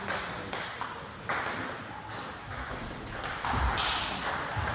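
Table tennis ball clicking sharply off the table and bats in a quick run of taps, a few a second, in a sports hall with voices in the background.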